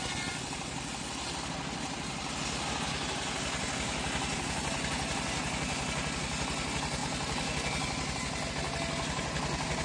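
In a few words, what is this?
bandsaw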